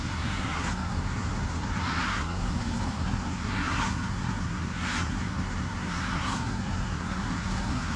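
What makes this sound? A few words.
sawmill engine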